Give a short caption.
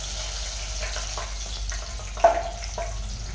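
Two whole green chillies deep-frying in hot oil in a kadhai: a steady sizzle.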